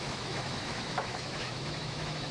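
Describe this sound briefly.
NSW 38 class steam locomotive running with a steady rumble and hiss.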